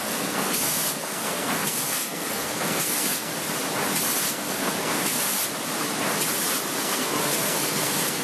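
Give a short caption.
Planeta sheetfed offset printing press, modified to print metal sheets, running.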